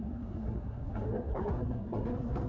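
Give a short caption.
Interior running sound of a Hankyu 1000 series train: low wheel-and-rail rumble under a steady hum from its permanent-magnet synchronous motor drive, as the train approaches a station stop.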